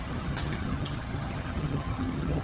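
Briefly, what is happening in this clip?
Steady low hum of ship's deck machinery running on a cargo ship being loaded, with a few sharp metallic knocks.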